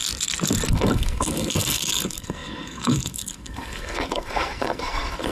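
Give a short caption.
Irregular clicking, rattling and rustling of a caught largemouth bass and fishing tackle being handled in a kayak.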